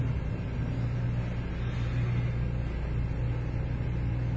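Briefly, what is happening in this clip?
A steady low hum of background room noise, with no distinct handling clicks.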